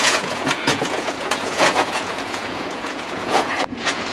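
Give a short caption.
Rigid foam insulation board being pushed into place between wooden battens on a van floor: scraping and rubbing.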